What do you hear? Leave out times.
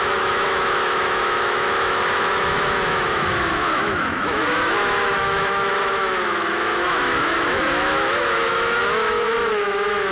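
Electric motors and propellers of an FPV drone whining loudly, heard through its own onboard camera. The pitch falls and climbs back with the throttle.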